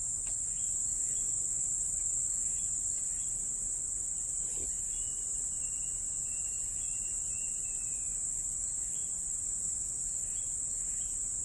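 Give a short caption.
Steady, high-pitched insect chorus droning without a break.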